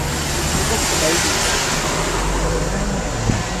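Road-vehicle noise in slow traffic: a broad rushing sound that swells and eases over the first two seconds, with a low engine rumble growing stronger from about halfway.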